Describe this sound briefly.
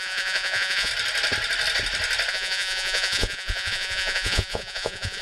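Small engine of a self-propelled rope winch running steadily with a fast, dense rattle.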